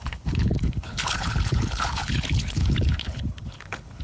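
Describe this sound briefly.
Wet mud and water squelching and trickling as hands dig snails out of a muddy bank, with scattered sharp clicks.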